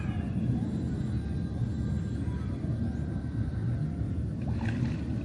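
Steady low outdoor rumble, with a short rustle about five seconds in.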